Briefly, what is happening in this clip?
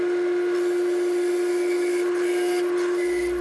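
Drill press and dust-collector suction running with a steady whine and hiss.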